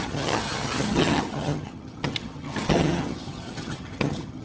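Cardboard box being handled on a wooden table: short scraping, rustling strokes and a few sharp knocks, the loudest about three seconds in.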